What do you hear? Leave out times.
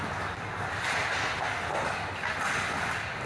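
Hockey sticks, puck and skates clattering in a scramble in front of the net.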